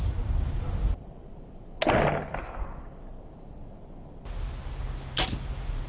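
A 60-lb compound bow being shot three times: three sharp, sudden snaps of the string releasing and the arrow flying, near the start, about two seconds in (the loudest, with a brief ring) and near the end.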